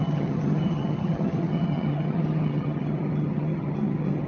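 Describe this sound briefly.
Long Island Rail Road M7 electric train coming to a stop.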